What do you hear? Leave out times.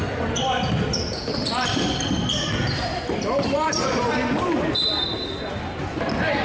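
A basketball being dribbled and bouncing on a hardwood gym floor, with players' and spectators' voices echoing around the gym.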